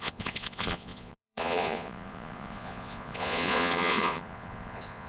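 Old plastic radio cabinet being handled and rubbed: a quick run of light clicks and knocks, then scraping, rubbing noises, the longest lasting about a second.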